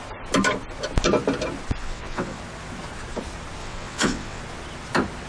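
About six scattered sharp clicks and light metal knocks of hardware being fitted as a rebuilt hydraulic ram for a convertible top is seated in its mount, the crispest two about three and a half and four and a half seconds in.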